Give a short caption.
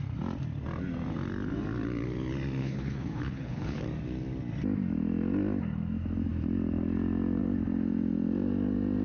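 Suzuki dirt bike's engine running while ridden, its revs rising and falling with the throttle.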